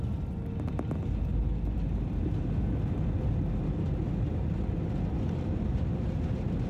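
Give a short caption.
Jet airliner heard from a cabin window seat over the wing, rolling on the ground just after landing: a loud, steady engine hum over a deep rumble.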